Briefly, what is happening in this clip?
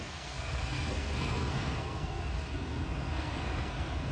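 Airliner engines passing close by at the runway.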